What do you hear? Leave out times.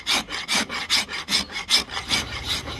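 Hand rasp scraping back and forth over a padauk wood hatchet handle in a fast, even run of strokes.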